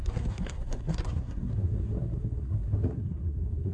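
Wind buffeting the camera's microphone: a loud, gusty low rumble.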